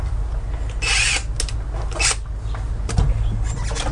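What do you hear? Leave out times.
Hand tools working on the freshly fitted alternator's mounting bolts.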